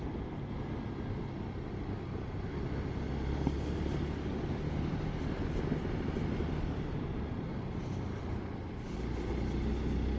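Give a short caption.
Hero XPulse 200 4V's single-cylinder engine running steadily while riding, under heavy wind and road noise on the phone microphone.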